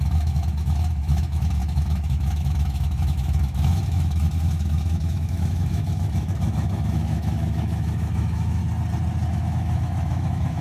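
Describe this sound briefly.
Dodge Challenger's V8 running at idle with a pulsing exhaust rumble.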